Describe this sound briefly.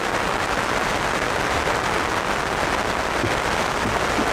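Steady monsoon rain falling on tree leaves: an even hiss of drops.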